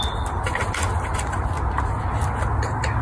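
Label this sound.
bird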